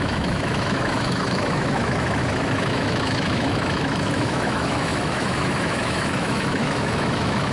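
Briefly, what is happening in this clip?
English Electric Class 20 and Class 50 diesel locomotives working hard under power at either end of a passenger train, with the carriage wheels clattering over the rails, heard from an open carriage window.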